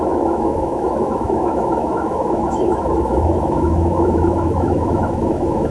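Water pouring into an aluminium pressure-cooker pot full of cut tomatoes: a steady, low, muffled rushing, with a low hum joining about halfway through.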